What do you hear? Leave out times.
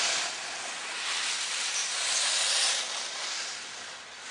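Skis sliding and scraping over packed snow.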